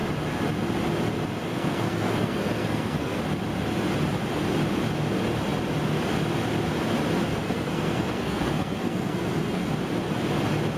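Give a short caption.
Factory machinery on a hide-processing line running steadily: a loud, continuous din of conveyors and machines with a steady low hum.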